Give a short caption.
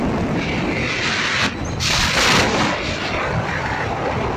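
Wind and road noise of a moving vehicle.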